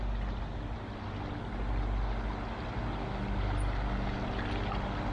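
A motor running steadily with a low drone, with no change in speed.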